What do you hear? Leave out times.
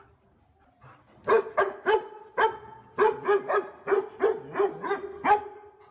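A dog barking in quick runs of several barks.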